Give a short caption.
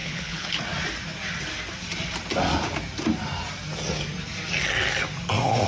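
Brown paper bag rustling and crinkling in irregular bursts as it is handled and opened, over a steady low hum.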